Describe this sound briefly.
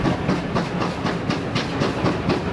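Steam-hauled train running along at speed, heard from inside a passenger carriage.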